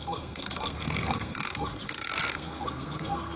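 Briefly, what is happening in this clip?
White-breasted waterhen call played from an audio caller set beneath a decoy.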